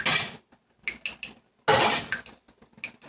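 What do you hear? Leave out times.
Metal spatula scraping and clinking against the rim of a stainless steel mixing bowl, wiping off meringue, in a series of short strokes with brief pauses between them.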